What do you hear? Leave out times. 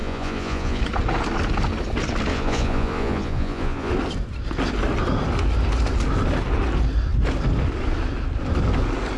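Mountain bike descending a dry dirt trail at speed: wind rumbling on the action camera's microphone over tyre noise on the dirt, with the bike rattling and knocking over roots and bumps.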